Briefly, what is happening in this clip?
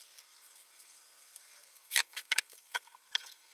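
Hand tools at a workbench: scattered sharp taps and clicks.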